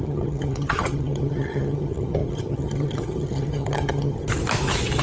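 Light clicks and rustling as a small battery-operated gadget is handled: a sharp click about a second in, two more near the end with a short rustle. A steady low hum lies underneath.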